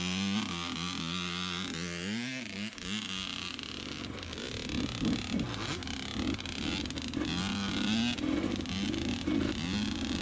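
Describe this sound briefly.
KTM dirt bike engine revving up and down through repeated throttle changes on a rough trail.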